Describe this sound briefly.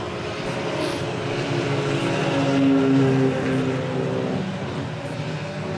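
A pack of enduro stock cars running laps on a short oval, many engines droning together.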